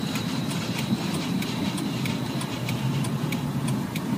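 A car's flasher ticks steadily inside the cabin, a little over two ticks a second, over a low hum of engine and road.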